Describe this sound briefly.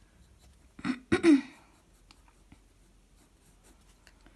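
Pencil sketching on sketchbook paper: faint, light scratching strokes.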